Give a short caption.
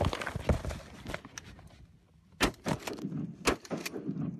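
Rustling and handling noise with scattered sharp clicks.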